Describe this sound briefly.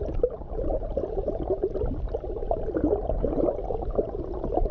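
Muffled underwater wash of a swimmer's strokes and kicks moving the water, heard through a submerged camera's microphone as a steady gurgling rush.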